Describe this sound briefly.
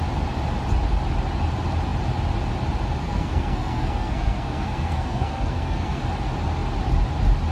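Cabin noise of a car driving on a freeway: a steady low rumble of engine and tyres on the road, with a faint steady hum running through it.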